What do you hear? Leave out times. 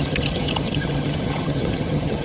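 A cat crunching dry kibble: scattered sharp crunches over steady low background noise.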